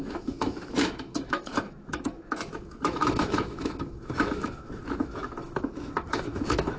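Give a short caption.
Hands fitting a new contactor back into an HVAC control panel and pushing wire terminals onto it: irregular clicks, taps and rustling of wires and metal.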